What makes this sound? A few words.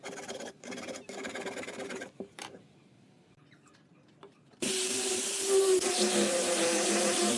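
angle grinder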